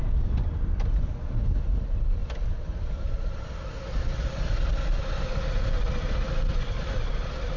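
Harley-Davidson Heritage Classic's V-twin engine as the motorcycle rides up at low speed and stops, then idles with a steady hum that cuts off near the end.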